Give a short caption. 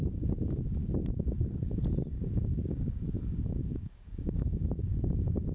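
Herd of wildebeest on the move: a dense, continuous drumming of many hooves, with a few short animal calls above it.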